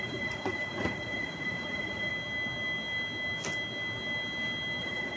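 A steady high-pitched whine made of several pure tones, with a couple of faint clicks early on and one sharp click a little before three and a half seconds in.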